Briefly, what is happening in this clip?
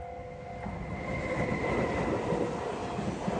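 Level-crossing warning bell ringing in quick, even pulses.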